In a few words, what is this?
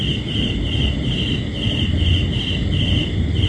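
cricket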